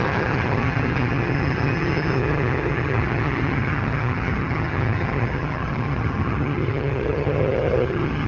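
Street traffic: a steady rumble of vehicle engines. Twice, an engine note rises and falls in pitch, once about one and a half to three and a half seconds in and again near the end.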